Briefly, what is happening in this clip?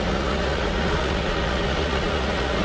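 Excavator diesel engines running steadily, with no revving.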